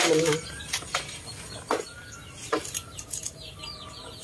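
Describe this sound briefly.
Fish being cleaned by hand and with a knife over a metal basin: scattered clicks and knocks of the blade and fish against the basin.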